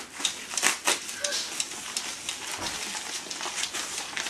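Gift wrapping crinkling and rustling in irregular bursts of crackles as a present is unwrapped by hand.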